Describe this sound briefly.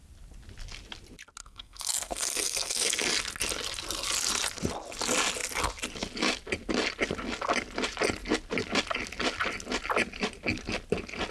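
Close-miked eating: chewing and crisp crunching of fried chicken, many irregular crackles.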